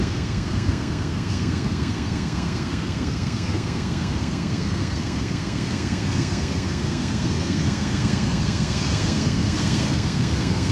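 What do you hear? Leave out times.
Sea surf washing against a rocky shore, with wind rumbling on the microphone.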